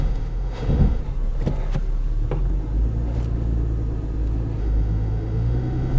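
A Toyota SUV's engine running steadily at low revs while the vehicle creeps slowly out of a ditch over rough ground, with a few sharp knocks and clunks from the body and suspension, the loudest just after the start; the engine noise swells near the end.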